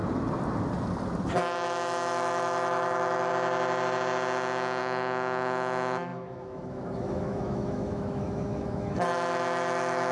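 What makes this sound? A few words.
ship horn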